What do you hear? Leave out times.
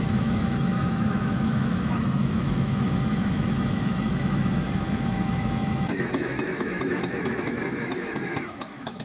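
Commercial gas wok burner running under a wok, with a steel ladle scraping and knocking against the wok as broccoli and egg are stir-fried.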